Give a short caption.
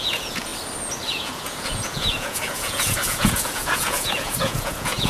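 Dog panting from running after a frisbee.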